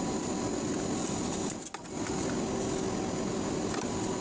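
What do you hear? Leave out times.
Steady workshop background hum, with a few light clicks and taps from handling the circuit board on the bench.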